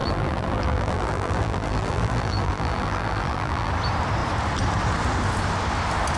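Steady wind rumble buffeting the microphone, with a few faint, short, high chirps now and then and a single click about four and a half seconds in.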